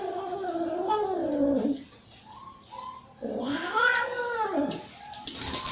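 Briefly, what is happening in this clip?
A cat yowling in long, wavering, drawn-out calls while a dog paws and mouths it in rough play.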